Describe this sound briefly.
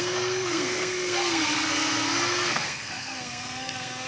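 Electric motors of a Huina radio-controlled model excavator whining as the boom, arm and bucket move. The whine swoops up at each start and down at each stop and shifts between two pitches.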